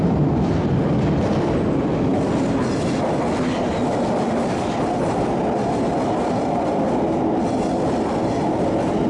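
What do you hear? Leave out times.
Bakerloo line 1972 Stock tube train running into the platform from the tunnel: a loud rumble of wheels on rail that eases as it slows.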